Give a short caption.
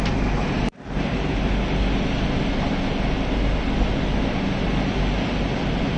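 Steady rushing noise with a low rumble underneath, heard beside a stationary passenger train while its coaches take on water.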